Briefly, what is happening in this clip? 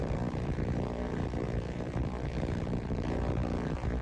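KECOOLKE ultrasonic jewelry cleaner running mid-cycle, a steady buzz from its transducer through the water-filled tank.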